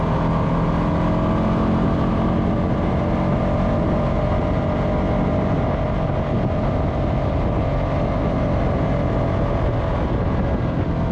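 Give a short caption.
Honda FourTrax Foreman ATV's single-cylinder four-stroke engine running steadily while under way on a dirt trail, its pitch rising and falling gently with the throttle.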